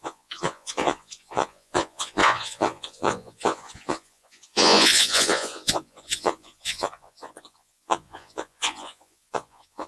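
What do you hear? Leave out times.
Close-miked eating sounds.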